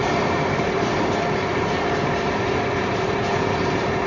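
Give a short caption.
MIC-100L vacuum mixing machine running, its main tank agitator and disperser (homogenizer) motors giving a steady mechanical hum with a clear held tone.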